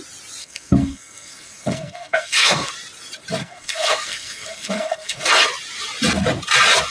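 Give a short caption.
Teak planks knocking and scraping against each other, wood on wood. A loose plank is set on the edge of a jointed panel and slid along it to test the fit.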